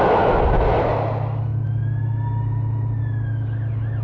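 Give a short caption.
GWR Hall-class 4-6-0 steam locomotive No. 4965 approaching and passing close by, working hard. Its exhaust and running noise build steadily to a peak.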